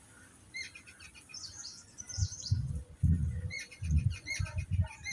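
Birds chirping: repeated short high notes with a few sweeping whistles. Under them come soft low thuds of a spatula pressing and turning thick mango sheera in a non-stick pan.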